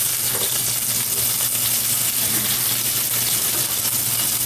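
Breaded chicken pieces sizzling in shallow hot oil in a frying pan, a steady hiss, with a few faint clicks of metal tongs moving the pieces in the pan.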